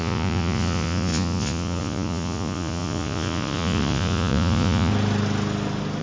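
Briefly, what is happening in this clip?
Honda walk-behind lawn mower's single-cylinder four-stroke engine running steadily while cutting grass, its hum swelling and fading as the mower moves toward and away across the lawn.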